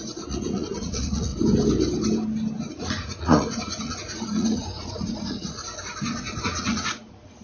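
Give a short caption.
Paintbrush bristles rubbing quickly back and forth over a porcelain cup's surface, a fast scratchy scrubbing that comes in three stretches.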